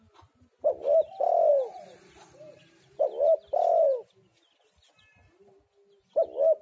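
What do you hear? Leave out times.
Spotted dove (tekukur) cooing.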